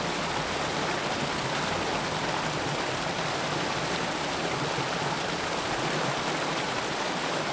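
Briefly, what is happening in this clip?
Rushing water of a woodland stream and its waterfalls, a steady, dense hiss with no breaks.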